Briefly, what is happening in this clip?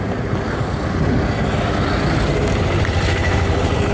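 Hero Splendor Plus XTEC's small single-cylinder engine running with a steady low rumble.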